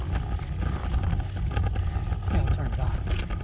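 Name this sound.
wind noise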